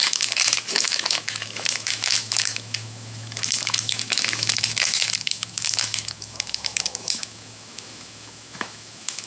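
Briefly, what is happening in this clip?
Plastic snack wrapper crinkling as it is handled in the hands, in several irregular bursts of crackle with short quiet gaps between them.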